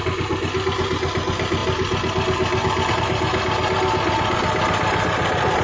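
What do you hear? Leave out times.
Power tiller's single-cylinder diesel engine running steadily with an even chugging pulse.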